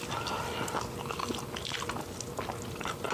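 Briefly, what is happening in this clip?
Chewing and biting as two people eat rice and fried meat by hand, with irregular crunches and wet mouth sounds.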